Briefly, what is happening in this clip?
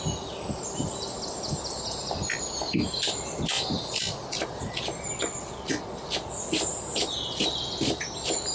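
Kitchen knife chopping fresh parsley on a wooden cutting board: irregular knocks of the blade on the wood, a few much louder than the rest. Birds chirp in the background throughout.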